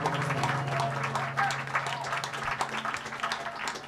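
Audience applauding, a dense stream of claps, with a few voices in the crowd.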